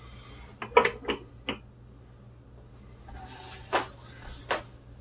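Hard plastic clicks and knocks as a reel of solder is fitted onto the soldering station's side reel holder: a quick cluster of clicks about a second in, then rustling handling and two more sharp clicks near the end.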